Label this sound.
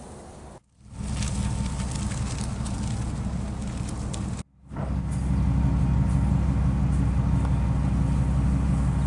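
truck engine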